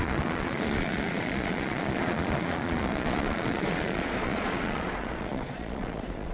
Soundscapes > Nature
📍 Gdańsk 🌊 BALTIC SEA 🔊 Sea Waves Soundscape 🌍 Poland
A unique recording of Baltic Sea captured in Gdansk, Poland. 🗓️ Date: 15.06.2024 🎙️ Details: Soundscape of the Baltic Sea taken during a warmer, sunny day in June.
baltic, field-recording, sea, soundscape, waves